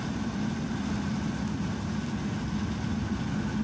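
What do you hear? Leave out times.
Steady engine and tyre noise of a car cruising at highway speed, an even low hum that stays level throughout.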